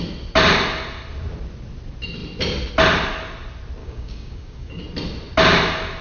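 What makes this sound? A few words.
metal strikes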